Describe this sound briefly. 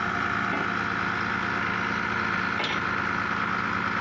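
Truck-mounted borewell drilling rig running steadily, a machine hum with a steady whine, broken by a dozen or so short sharp knocks.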